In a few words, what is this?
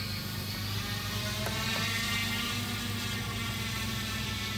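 quadcopter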